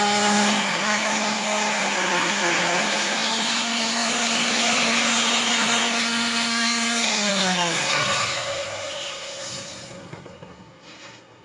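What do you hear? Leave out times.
Two 240-watt electric palm sanders, a Wesco and a Mondial, running together on a thin crate-wood board, a steady motor hum with the rasp of sandpaper.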